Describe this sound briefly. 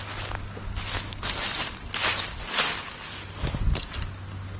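Footsteps crunching and rustling through a deep layer of dry fallen leaves on a forest floor, at a steady walking pace.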